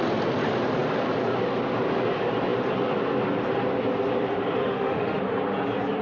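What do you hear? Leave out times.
A pack of NASCAR stock-car V8 engines racing around the track.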